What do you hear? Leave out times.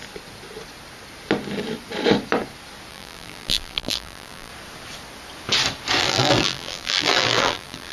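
A few sharp clicks and knocks of wood and metal being handled.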